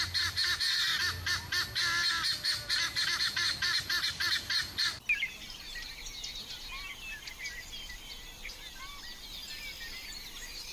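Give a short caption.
Animal calls from three recordings in turn. First comes a fast, unbroken run of shrill repeated calls.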